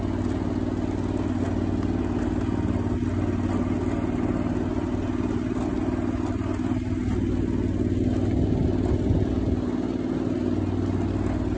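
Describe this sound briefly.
Riding lawn tractor's engine running as it drives across a lawn.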